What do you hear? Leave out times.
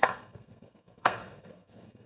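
A silicone spatula stirring oils in a plastic mixing bowl, with three sharp knocks of utensil against bowl.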